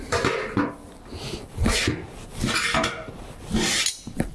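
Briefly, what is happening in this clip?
Coated sheet-metal standing-seam flashing part being bent and straightened with hand seaming pliers: irregular metallic clanks, scrapes and rattles of the sheet as the small seam fold is adjusted.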